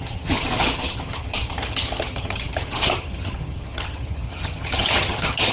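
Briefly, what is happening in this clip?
Bouquet wrapping crinkling in irregular bursts as a small child pulls and handles it.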